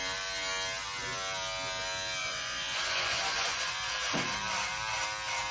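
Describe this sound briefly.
Braun 6-in-1 electric shaver running with a steady buzz whose pitch wavers and dips now and then.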